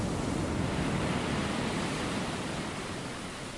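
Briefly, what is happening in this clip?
Ocean surf breaking on a sandy beach: a steady wash of waves that swells and fades.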